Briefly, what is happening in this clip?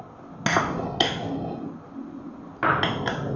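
Metal spoon stirring in a ceramic bowl, clinking sharply against its sides with a soft scraping in between.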